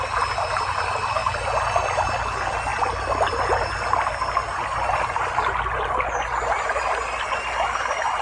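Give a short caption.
Creek water trickling and babbling steadily, with faint thin high tones above it.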